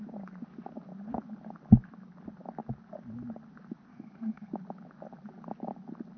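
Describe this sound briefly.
Muffled underwater sound of a stream heard through a submerged camera.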